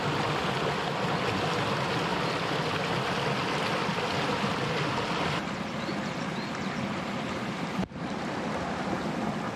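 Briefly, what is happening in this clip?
Shallow, rocky mountain river rushing over stones.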